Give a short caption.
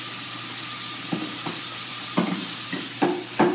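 A pan of maple-glazed carrots sizzling steadily on the stove.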